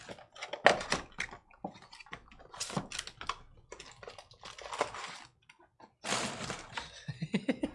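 Sealed foil trading-card packs being handled, squared up and set down on a table: a run of light taps, clicks and a short swish. Near the end a man laughs in a quick, even string of "ha" sounds.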